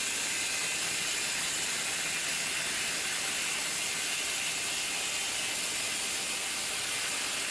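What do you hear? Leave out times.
Large horizontal band sawmill running, its blade cutting through a big log with a steady high-pitched hiss.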